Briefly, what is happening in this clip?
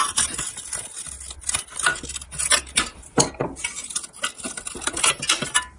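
A flat screwdriver pries and scrapes at the seams of a rusted pressed-steel toy truck body, with sharp metal clicks and scraping as loosened steel parts are shifted and rubbed by hand.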